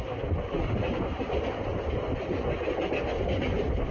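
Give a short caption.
Indian Railways express passenger train running at speed, heard from beside the coach: the steady, loud running noise of its wheels on the rails.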